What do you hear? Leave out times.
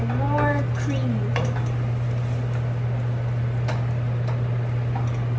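A wooden spatula stirring a skillet of cream sauce, with a few sharp clicks as it knocks against the metal pan, over a steady low hum.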